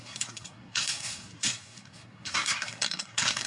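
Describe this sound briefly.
Paper templates and hand tools being handled on a workbench: scattered sharp clicks and crinkling, scraping rustles, over a faint low hum.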